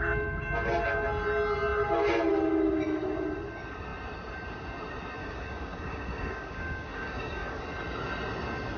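Pacific Surfliner passenger train sounding its horn for the grade crossing, a shorter blast followed by a long one that ends about three seconds in. The cars then rumble past over the rails. A grade-crossing bell rings steadily throughout.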